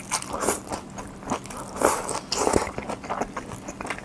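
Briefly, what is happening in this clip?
Close-miked chewing of cold ramen noodles: a steady run of small wet smacks and clicks from the mouth.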